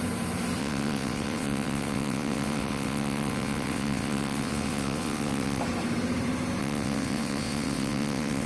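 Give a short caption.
Hyundai excavator's diesel engine running steadily as the arm moves, heard from the operator's cab.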